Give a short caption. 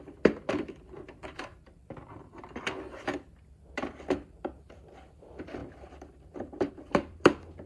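A VHS cassette and its plastic case being handled over a VCR: an uneven string of clicks, knocks and scrapes.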